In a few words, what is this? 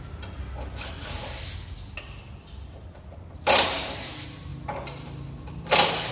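impact driver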